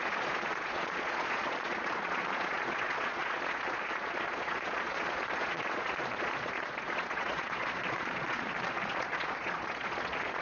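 Audience applauding: dense, steady clapping from a theatre crowd that starts abruptly just before and holds without letting up.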